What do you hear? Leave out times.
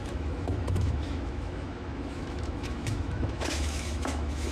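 Eyelet-setting pliers clicking as they squeeze and set a metal eyelet in a paper tag: several sharp separate clicks.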